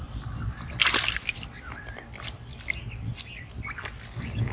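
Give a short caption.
Live fish splashing and knocking in shallow water in a plastic tub.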